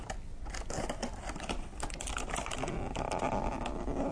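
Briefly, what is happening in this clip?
Cardboard earbud box being opened close to the microphone: irregular tearing, crinkling and clicking of the paper packaging and its tab.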